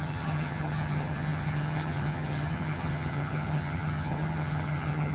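Steady sizzling hiss of a lobster steaming under a copper dome on a hot teppanyaki griddle, over a low steady hum.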